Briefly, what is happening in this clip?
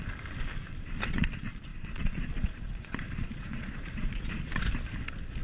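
Commencal Meta SX2 mountain bike ridden fast down a dirt and gravel track: tyres rolling and crunching over the loose surface, with the bike rattling and sharp knocks from bumps.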